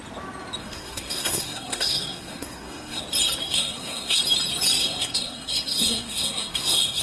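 Light metallic jingling and clinking from metal church vessels being handled and shaken, many quick strokes from about three seconds in.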